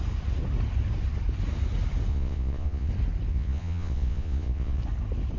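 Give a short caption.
Wind buffeting the microphone with a steady low rumble, over choppy water washing around a small boat.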